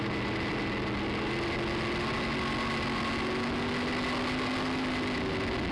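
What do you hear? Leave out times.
Midwest Modified dirt-track race car's V8 engine, heard from inside the cockpit, running loud and continuously.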